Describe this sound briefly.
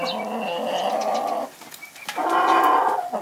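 A small flock of chickens clucking and calling, with a few longer, louder drawn-out calls.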